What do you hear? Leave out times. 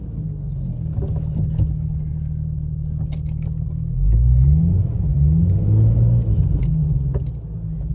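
Jeep Cherokee engine running under load on a muddy off-road trail. The revs rise and fall several times.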